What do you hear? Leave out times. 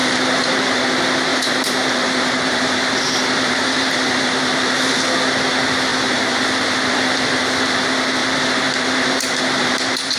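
Steady electric machine hum, like a fan or air conditioner, with a constant low tone.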